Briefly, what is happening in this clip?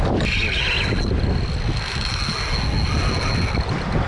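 Wind buffeting the microphone aboard a fishing boat at sea, a rough steady rumble.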